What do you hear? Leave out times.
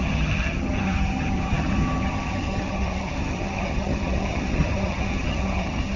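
Kawasaki 650 TS jet ski's two-stroke twin engine running at a steady cruising speed, its note dipping briefly and picking up again a few times, over rushing water and spray, with a few sharp knocks.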